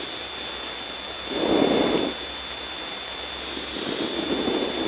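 Hiss of an aircraft headset intercom feed with a faint steady high whine, broken by two muffled swells of rushing noise: a louder one about one and a half seconds in and a fainter one near the end.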